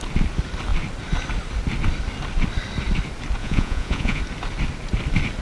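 Footsteps on a gravel path at a steady walking pace.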